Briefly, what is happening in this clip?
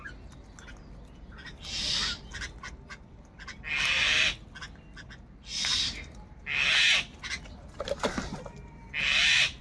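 A flock of house crows cawing.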